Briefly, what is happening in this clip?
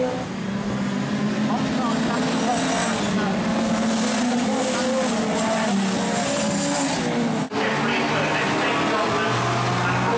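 Several race car engines running hard as a pack of Classic Hot Rod saloons laps the circuit. The engines overlap, their pitch rising and falling with acceleration and lifting off.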